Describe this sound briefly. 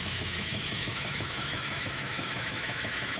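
Small mill steam engine (3-inch bore, 4-inch stroke) running steadily on steam at about 200 RPM and belt-driving an alternator, with a loud steady hiss of escaping steam over a fast, even beat.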